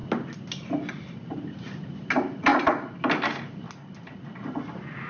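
Metal magneto parts and hand tools clinking and knocking on a wooden workbench as a Bendix S4LN-21 aircraft magneto is reassembled: a string of irregular clicks and taps, loudest about two to three seconds in.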